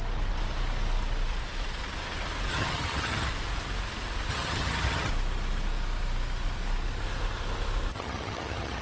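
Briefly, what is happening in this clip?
Mitsubishi SUV driving slowly over a rough gravel track, heard as a heavy low rumble from inside the car.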